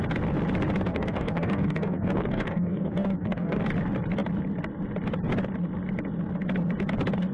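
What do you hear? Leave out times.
Mountain bike rolling fast over a gravel dirt road, heard through a camera mounted on the bike next to the front wheel: a loud, steady rumble with constant rattling and clicking from the bumps.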